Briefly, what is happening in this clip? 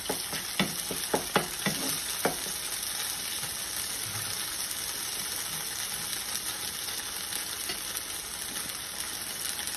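Beaten eggs sizzling in a hot cast iron skillet.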